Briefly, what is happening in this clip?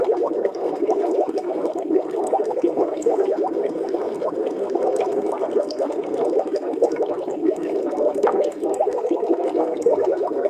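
Water bubbling steadily and densely: aquarium bubble sound.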